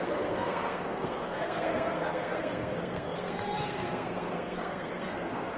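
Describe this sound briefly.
Murmur of many voices from spectators and players in a large gym, with a volleyball bouncing on the hardwood floor now and then.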